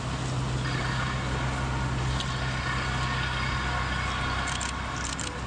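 Steady low hum of a motor vehicle engine running, with a faint hiss above it.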